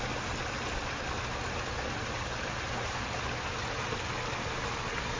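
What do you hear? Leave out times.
Small garden-pond waterfall splashing steadily over rocks into the pond.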